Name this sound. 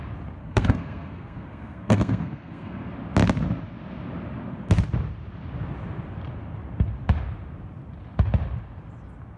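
fireworks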